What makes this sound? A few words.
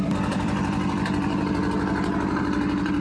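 truck engine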